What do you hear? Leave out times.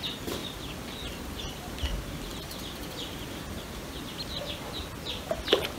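Ducklings peeping faintly and almost continuously, many short high peeps that slide down in pitch.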